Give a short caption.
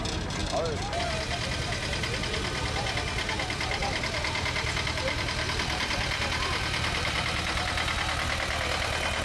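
Vintage farm tractor engines running as old tractors and towed farm machinery pass.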